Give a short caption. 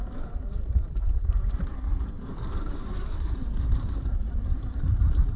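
Gmade GS02F Buffalo RC crawler driving, its small electric motor and gears whining and rising and falling in pitch with the throttle, with scattered clicks. A heavy low rumble runs underneath.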